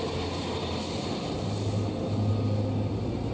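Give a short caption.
F-35A's single Pratt & Whitney F135 turbofan running at taxi power as the jet rolls past, a steady jet noise with high whining tones.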